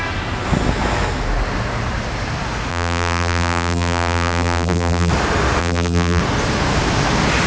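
Busy city street traffic: a steady wash of car engine and tyre noise with a deep rumble, rising quickly at the start.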